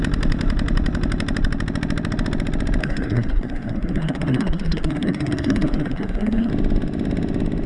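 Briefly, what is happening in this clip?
Single-cylinder diesel engine of a two-wheel hand tractor running steadily under load, a fast, even putter, as it pulls a loaded trailer through a muddy rice field.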